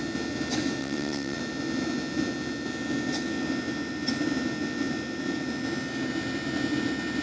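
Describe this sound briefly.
Steady roar of a Boeing 737's turbofan engines at climb power, heard inside the cabin beside the wing, with a steady high whine over the deep rumble. A few faint ticks sound through it.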